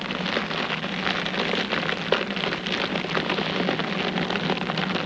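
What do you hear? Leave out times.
TIG welding arc on stainless steel, a steady crackling hiss with a low hum underneath, as the bead is run along the joint.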